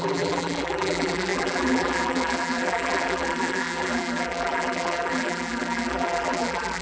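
Countertop blender running on rolled oats, grinding them into oat flour. The motor hum steps up to a higher speed about one and a half seconds in, holds a steady whine, then winds down near the end.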